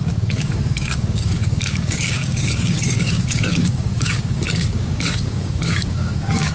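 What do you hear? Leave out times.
A spoon scraping and tapping against the inside of a coconut-shell bowl, stirring seasoning into soy sauce, in runs of quick strokes with short pauses between them. A steady low hum sits underneath.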